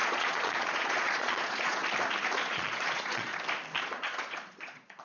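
Audience applauding: a dense patter of many hands clapping, fading away over the last second or so.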